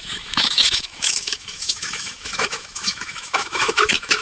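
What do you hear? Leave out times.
Household objects handled and set down during kitchen chores: irregular clicks, knocks and brief scraping or wiping sounds from dishes, plastic containers and a pan lid.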